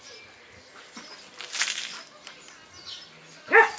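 Australian Cattle Dog puppies playing: a short harsh, noisy sound about halfway through, then one loud, brief high-pitched yelp near the end.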